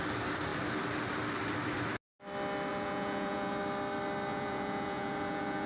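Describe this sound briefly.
Breton Levibreton ONE PLUS slab polishing machine running: a steady mechanical noise from the polishing head working a wet stone slab, with a steady hum.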